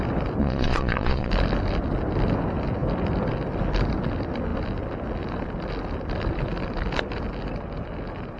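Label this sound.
bicycle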